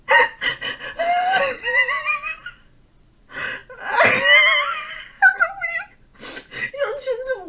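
A woman's sharp gasps, about half a second and about three and a half seconds in, each running into high, wavering wordless cries. These are emotional squeals that sit between laughing and mock crying.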